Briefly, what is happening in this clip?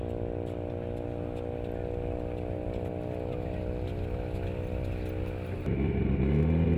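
Vehicle engines running.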